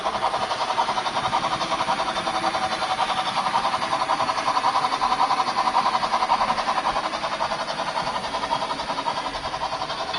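Märklin model Br 01 steam locomotive running along the layout track, making a fast, even pulsing sound of about four beats a second that gets a little quieter near the end.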